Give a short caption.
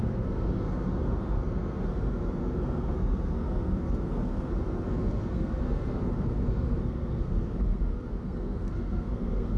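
A car driving along a road, heard from inside the cabin: a steady low rumble of tyre and road noise with engine hum.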